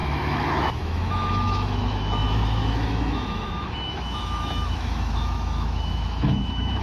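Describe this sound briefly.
Caterpillar backhoe loader's diesel engine revving up and settling back as it works a gravel pile.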